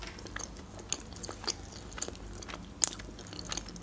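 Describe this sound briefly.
Close-miked eating of a homemade mini pizza: a bite.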